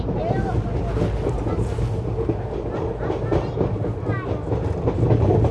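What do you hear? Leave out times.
Indian Railways ICF passenger coach running at speed, its wheels clattering over the rail joints in a steady run of clicks under the rumble of the bogies and rushing air at the open window.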